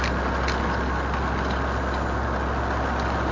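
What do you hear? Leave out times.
Truck running at highway speed, heard from inside the cab: a steady low engine drone over loud road noise.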